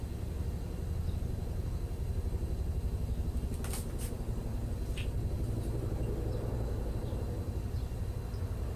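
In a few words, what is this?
makeup handling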